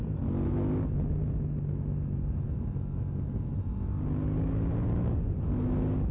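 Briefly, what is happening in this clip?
KTM 890 Duke R's parallel-twin engine pulling hard through the gears.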